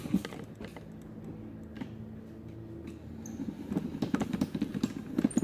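Light, irregular clicks and small rattles, getting denser and louder in the last two seconds.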